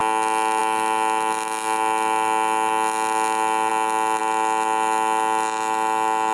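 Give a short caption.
AC TIG (gas tungsten arc) welding arc on aluminum, buzzing steadily: a constant electric buzz with a hiss on top, unbroken while the weld is run.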